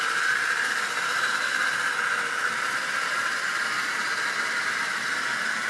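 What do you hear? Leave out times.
Model railway train running around the track: the locomotive's small electric motor whines steadily and the wagon wheels run on the rails.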